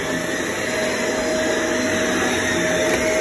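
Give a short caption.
Upright vacuum cleaner running steadily on carpet: a constant high motor whine over the rush of air.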